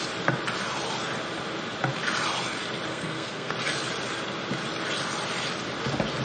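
Chicken madras sauce sizzling in a non-stick frying pan while a wooden spatula stirs and scrapes through it, with a few light knocks of the spatula against the pan.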